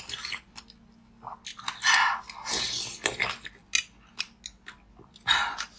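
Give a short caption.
Slushy ice and pomegranate seeds being bitten and crunched in several bouts, with sharp clicks scattered between them.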